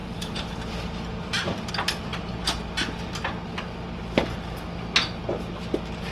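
Irregular metallic clicks and knocks from a hand pallet jack as its handle is worked under a heavy crated machine, over a steady low hum.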